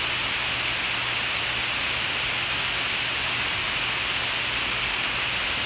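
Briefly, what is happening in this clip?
Steady hiss with a faint low hum underneath, unchanging throughout: the background noise of a poor-quality recording.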